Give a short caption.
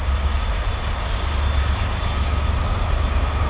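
Norfolk Southern diesel freight train approaching.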